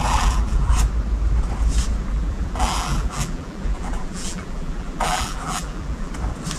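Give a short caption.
Pencil sliding and scratching on paper while lowercase letter j's are written one after another.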